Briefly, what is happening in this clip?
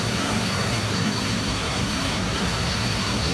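Steady machine-shop noise from running CNC machinery: an even hiss with a low hum underneath.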